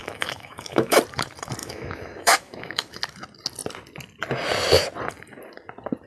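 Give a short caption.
Close-up eating sounds of a person biting and chewing spicy pickled pork trotter off the bone: irregular sharp crunches and clicks between stretches of wet chewing.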